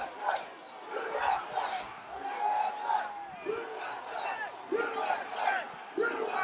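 A large crowd shouting and yelling, many voices overlapping, with single loud yells rising above it several times.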